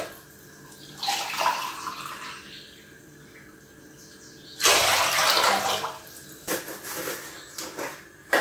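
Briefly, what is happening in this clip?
Water poured from a jug and a plastic cup into an aluminium cooking pot, in two main splashing pours with a shorter one between.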